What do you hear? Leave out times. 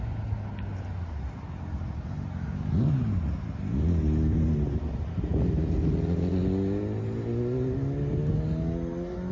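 Road traffic: a vehicle engine accelerating.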